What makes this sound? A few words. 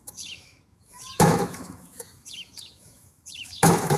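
tool impact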